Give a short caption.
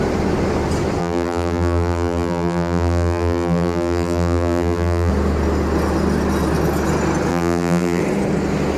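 Kumbha Express passenger train at a station platform, giving a steady low rumble with a continuous hum.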